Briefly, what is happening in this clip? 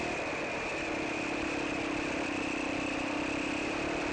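Quad bike (ATV) engine running under way on a gravel track, its note easing off and picking up again several times as the throttle is worked, with a steady high whine throughout.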